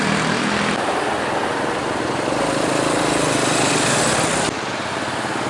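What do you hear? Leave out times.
Road traffic passing close by: vans, cars and motorcycles going past one after another, with engine and tyre noise.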